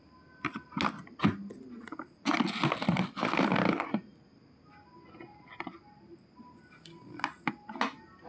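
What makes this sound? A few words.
plastic bag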